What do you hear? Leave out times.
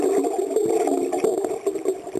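Muffled underwater churning and gurgling of water against the camera housing.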